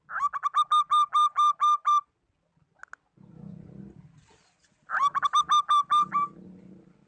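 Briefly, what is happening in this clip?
Female zebra dove (perkutut) calling.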